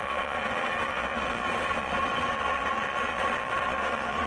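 Two CAME AXO 24 V linear swing-gate operators running, their electric gear motors whirring steadily as they drive the two gate leaves closed; the whir gets a little quieter near the end.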